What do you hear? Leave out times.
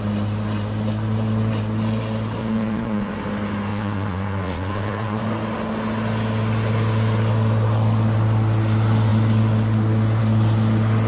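Makita 36V (18V X2) brushless cordless lawn mower running with a steady motor-and-blade whine.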